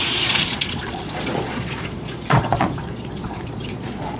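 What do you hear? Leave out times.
Water pouring and splashing through plastic baskets as soaked soybeans are rinsed and drained, with many small clicks of the beans tumbling.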